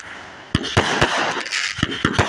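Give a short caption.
Multi-shot consumer firework cake firing a long volley.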